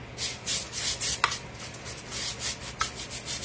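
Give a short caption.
Paintbrush dry-brushing metallic gold paint onto a painted picture frame: quick, dry, scratchy bristle strokes in rapid runs.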